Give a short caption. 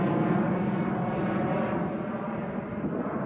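Airbus A320-214's CFM56 jet engines at takeoff-climb power as the airliner passes overhead and climbs away: a steady jet roar with a high whine that slowly falls in pitch.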